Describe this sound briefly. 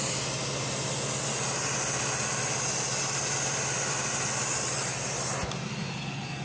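Carpet extractor's vacuum motor running steadily with a strong hum and rushing air through the wand.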